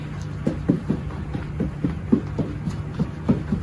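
Footsteps of a person running in place: quick, soft thumps, about four a second, starting a little under a second in, over a steady low hum.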